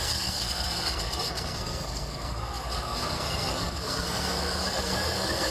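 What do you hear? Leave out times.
Late Model stock car's V8 engine at racing speed, heard onboard.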